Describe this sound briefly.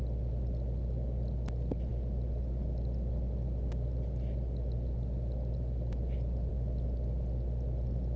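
Steady, muffled low rumble with a low hum, the sound of aquarium water picked up by a camera in a waterproof housing submerged in the tank, with a few faint clicks.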